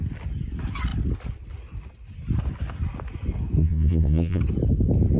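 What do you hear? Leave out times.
A rope being coiled by hand: irregular low rustling and scraping as the loops are gathered, with a few soft knocks.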